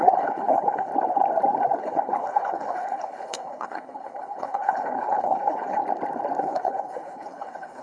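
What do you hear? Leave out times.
Scuba diver breathing through a regulator underwater.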